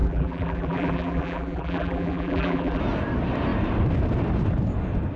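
Airbus A380 airliner passing low overhead with its landing gear down, its four Rolls-Royce Trent 900 turbofan engines giving a steady jet rumble and rushing hiss. The sound is loudest about halfway through and eases slightly near the end.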